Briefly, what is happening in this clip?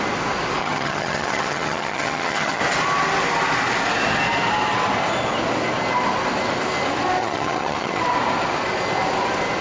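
A highway coach bus running as it manoeuvres slowly through a terminal bay, a steady vehicle noise with a few short faint beeps.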